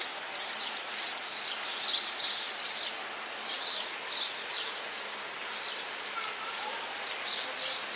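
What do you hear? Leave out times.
Small birds chirping in quick, busy runs of high notes, on and off throughout, over a faint steady background hiss.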